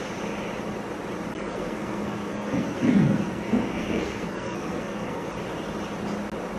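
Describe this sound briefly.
Room tone: a steady low hum over faint background noise.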